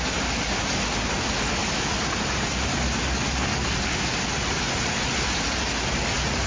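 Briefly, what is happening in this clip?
Water pouring and splashing down the ledges of a stepped cascade fountain.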